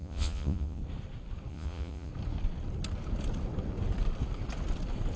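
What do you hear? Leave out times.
Wind noise on the camera microphone over a mountain bike riding fast down a dirt trail: tyres rolling on dirt under a steady rumble, with scattered sharp clicks and knocks as the bike rattles over bumps.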